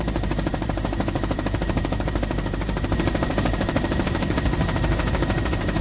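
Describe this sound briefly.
Helicopter heard from on board.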